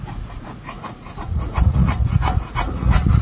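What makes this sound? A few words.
wood fire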